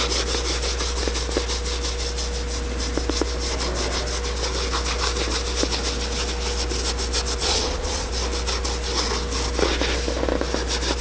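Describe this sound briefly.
Wool dauber scrubbing leather dye onto the leather of a vintage Dr. Martens boot: fast, continuous rubbing and swabbing strokes.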